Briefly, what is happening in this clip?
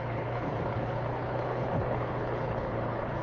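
Polaris Sportsman 570 ATV's single-cylinder engine running at a steady, even drone under way on a trail.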